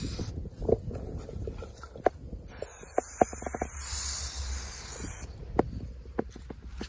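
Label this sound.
spray can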